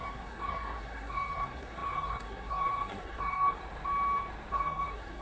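A truck's reversing alarm beeping a steady single tone, about one and a half beeps a second, the sign that the truck is in reverse gear. A low diesel truck engine rumble runs beneath, with one sharp click about halfway through.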